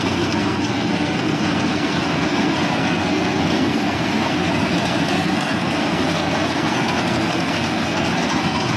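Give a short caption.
Yanmar YH850 rice combine harvester working under load as it cuts standing rice.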